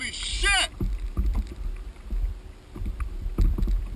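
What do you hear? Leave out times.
Wind rumbling on a small camera's microphone and water splashing around a fishing kayak at sea while a fish is fought on rod and line.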